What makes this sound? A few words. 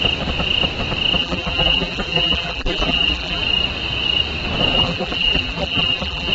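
cricket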